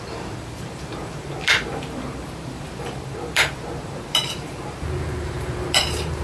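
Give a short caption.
Metal spoon clinking against a plate while scooping food.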